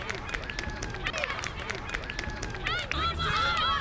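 Children's voices shouting and calling out on an outdoor soccer field, with a burst of high-pitched shouts near the end, over a scatter of light clicks and taps.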